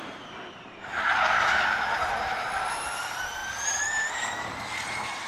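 Electric motor whine of a Maserati MSG Racing Gen3 Formula E car. It fades at first, comes up loudly about a second in, then rises steadily in pitch as the car gathers speed.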